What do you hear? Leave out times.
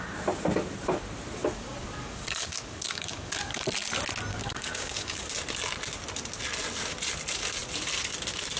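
Thin plastic wrapper crinkling and crackling in the hands as individually wrapped cheese slices are unwrapped.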